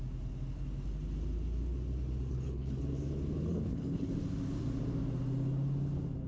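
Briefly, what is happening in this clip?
Dodge Charger Scat Pack's 392 HEMI V8 pulling along at a steady low drone.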